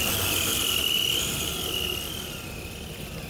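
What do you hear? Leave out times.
Hobby King Snow Panther RC drift car driving and drifting on asphalt: a high motor and gear whine that rises and falls with the throttle.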